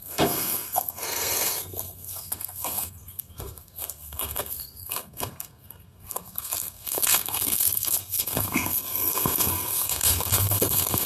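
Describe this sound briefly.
Crinkling and rustling of the plastic shrink-wrap on a trading-card blaster box as it is handled and turned over.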